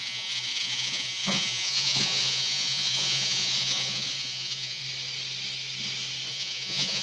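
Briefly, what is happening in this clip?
Tattoo machine running steadily as its needle shades skin: a constant low hum under a hiss, with a few soft clicks along the way.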